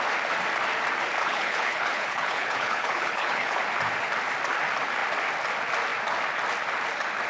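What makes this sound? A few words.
crowd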